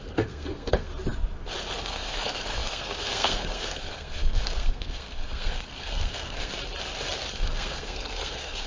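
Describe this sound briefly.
Cardboard box being opened and handled, with scattered light knocks and scrapes.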